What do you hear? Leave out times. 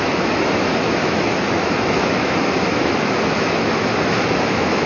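Steady, unchanging rushing noise of the fire test hall's exhaust ventilation.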